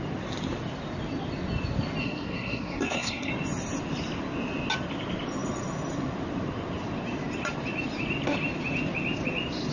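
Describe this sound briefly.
Metal spatula clinking and scraping against a pot and a metal plate as steamed rice is scooped out: a few sharp clinks spread through.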